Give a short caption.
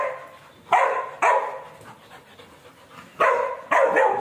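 Dogs barking: about six loud, short barks in irregular bursts, with brief quiet gaps between.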